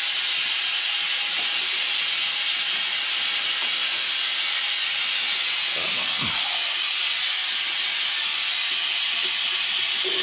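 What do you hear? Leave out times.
Steady, loud hiss of rushing air while coolant is drawn out of the Jeep's radiator through a clear suction tube.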